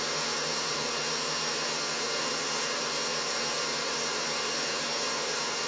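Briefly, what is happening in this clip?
Electric stand mixer running at high speed.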